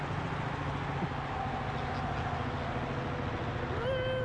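Police helicopter hovering low overhead, its rotor giving a steady low pulsing drone. About four seconds in, a brief high-pitched call rises, holds and falls over it.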